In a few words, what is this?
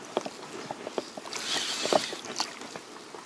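water lapping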